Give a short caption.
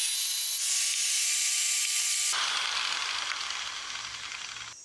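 Angle grinder with an abrasive disc grinding a thin steel rod: a loud, high grinding noise with a faint motor whine under it, changing abruptly a few times where the footage is cut.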